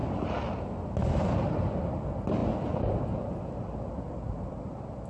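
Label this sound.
fireworks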